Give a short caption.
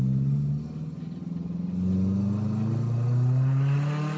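Daihatsu Gran Max engine and exhaust, with an Alpino header and muffler and the stock resonator removed, heard from inside the cabin as the van accelerates.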